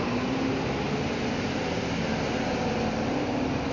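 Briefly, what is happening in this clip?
Diesel city buses (Caio Apache Vip bodies on Mercedes-Benz chassis) running in a terminal, their engine drone rising and falling as one pulls past close by, over a steady hiss of rain on wet pavement.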